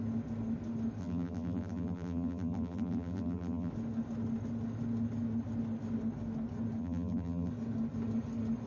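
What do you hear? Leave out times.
Small electric vehicle's motor humming at one steady pitch while moving along a street, over a rough rumble of road and wind noise.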